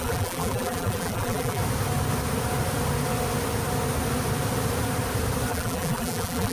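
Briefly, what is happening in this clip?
Steady buzzing of a mass of honey bees around an open hive box.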